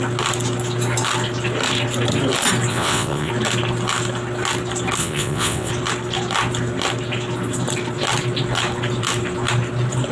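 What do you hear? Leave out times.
Raw, uncooked white rice grains crunched between the teeth close to the microphone.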